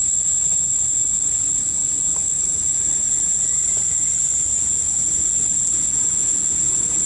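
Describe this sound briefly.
Steady, high-pitched drone of insects over a low rumble.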